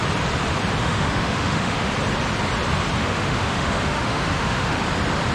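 Steady, unbroken rush of fast-flowing water.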